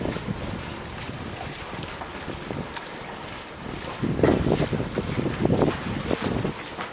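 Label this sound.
wind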